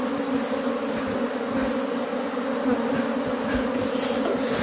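A swarm of honeybees (Apis mellifera) buzzing in a steady, low hum, with many bees flying around the hive box as the swarm moves into it. A brief rustle near the end.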